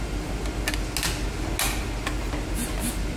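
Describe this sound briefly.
Scattered sharp plastic-and-metal clicks and taps of a desktop motherboard being handled and set down on a wooden workbench.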